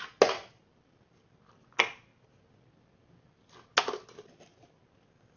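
Objects knocked and scraped across a glass tabletop as a small dog paws and noses at them: three sharp knocks, each trailing into a short scrape, with a small click near the end.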